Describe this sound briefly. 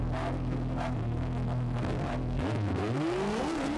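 Single-seater race car's engine, close and loud: idling steadily.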